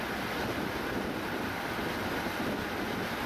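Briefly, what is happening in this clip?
Steady road noise of a car driving.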